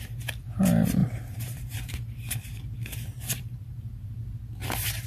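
Yu-Gi-Oh trading cards being sorted and flicked through by hand: quiet, scattered clicks and slaps of card against card, with a louder rustle near the end.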